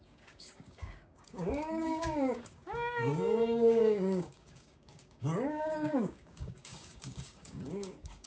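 An old dog crying out in four drawn-out whining howls, each rising and then falling in pitch, the second the longest and loudest and the last short. These are the distressed cries of an elderly dog who is unwell.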